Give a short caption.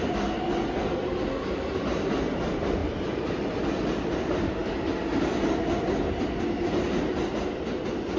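A New York City Subway R142-family train pulling out of the station and gathering speed. Its traction motors give a whine that rises in pitch over a steady rumble, and the wheels clatter more and more on the rails as it speeds up.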